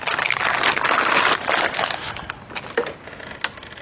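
Plastic vacuum-seal bag holding sliced meat and marinade crinkling as it is handled and the marinade is worked around the meat, dense for about two seconds, then quieter with a couple of light clicks near the end.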